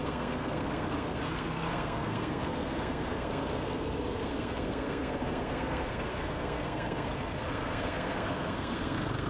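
Honda 450's single-cylinder four-stroke engine running steadily as the bike is ridden along a dirt trail, heard from the rider's helmet camera with wind and trail noise mixed in.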